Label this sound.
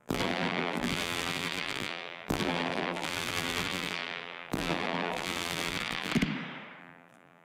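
firework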